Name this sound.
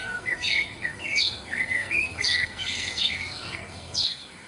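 bird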